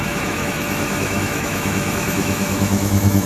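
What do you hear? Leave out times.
Ultrasonic tank running with its water circulating: a steady hum and hiss with a thin high whine. The mix changes abruptly several times.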